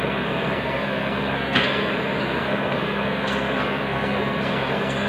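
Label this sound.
background hum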